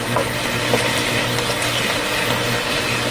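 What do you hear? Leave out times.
Shrimp and sliced vegetables sizzling steadily in a frying pan over high heat while being stirred with a wooden spoon.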